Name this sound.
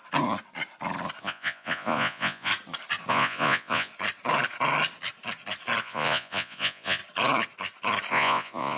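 dog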